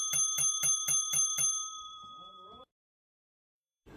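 A small bell struck rapidly, about four rings a second. The strikes stop about one and a half seconds in and the ringing fades out by about three seconds in.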